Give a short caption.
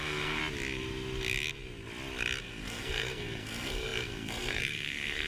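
Small dirt bike engine heard from on the bike, revving up and dropping back over and over as the rider accelerates, shifts and backs off around a dirt motocross track, with knocks and rattles from the bike over the bumps.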